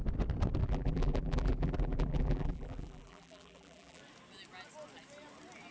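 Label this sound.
wind noise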